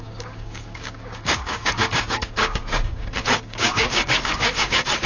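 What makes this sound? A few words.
wood scraping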